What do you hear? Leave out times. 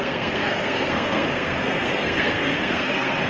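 Hand-held gas torches burning with a steady, loud rushing hiss, their flames played on a large piece of hot glass.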